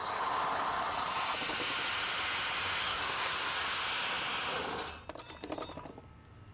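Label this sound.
firework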